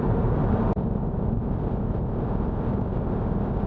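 Steady road noise inside a car cabin at motorway speed: tyres on the road and engine running as one even low rumble. It is interrupted by a brief dropout about a second in.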